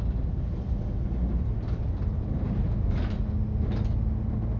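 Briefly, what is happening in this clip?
Bus engine and road noise heard from inside a moving bus: a steady low rumble.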